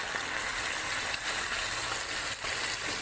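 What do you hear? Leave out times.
Sprite soda poured from a bottle into a hot frying pan, sizzling as it hits the hot oil and sauce around a seared whole chicken.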